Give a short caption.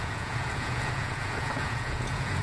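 Steady low rumble of a vehicle engine, with wind noise on the microphone.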